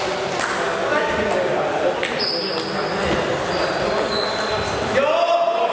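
A few sharp clicks of a table tennis ball, echoing in a large hall, over indistinct chatter.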